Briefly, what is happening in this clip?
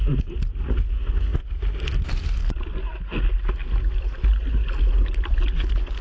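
Seawater splashing and rushing against a surfboard and its board-mounted camera while the surfer paddles through chop and whitewash, with a heavy rumble of water and wind noise on the microphone and many sharp splashes.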